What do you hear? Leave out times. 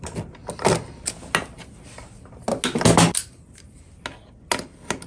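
Scattered metal clicks and clinks of wrenches and a gear puller being worked on the drive sprocket of a 66/80 cc two-stroke bike engine.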